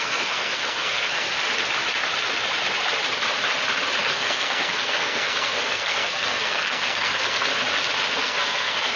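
Small waterfall splashing steadily into a shallow rocky pool, an even rush of water.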